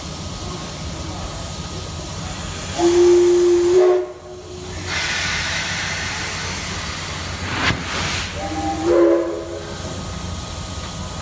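JNR Class D51 steam locomotive standing at a platform, its steam hissing steadily. A steam whistle gives two short blasts, one a little after two and a half seconds in and one about eight and a half seconds in, and a louder rush of escaping steam follows the first blast. A sharp click comes about seven and a half seconds in.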